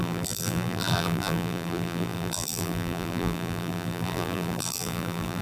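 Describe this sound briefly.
Computer mouse button clicking.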